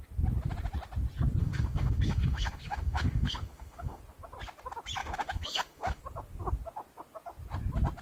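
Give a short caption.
Chukar partridge calling.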